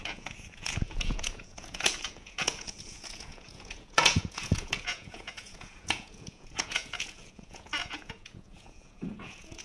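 Plastic shrink-wrap on a Blu-ray case being cut open and pulled, crinkling with irregular sharp crackles and snaps, the loudest about four seconds in.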